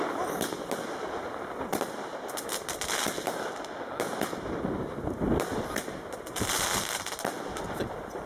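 Monster Madness multi-shot firework firing, a string of sharp bangs about one or two a second as shots launch and burst, with a hissing noise between them.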